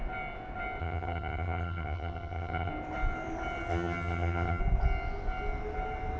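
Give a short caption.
Shin-Keisei 8800-series electric train with a steady whine of several high tones over a low rumble.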